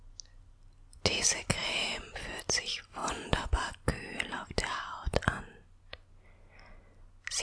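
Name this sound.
whisper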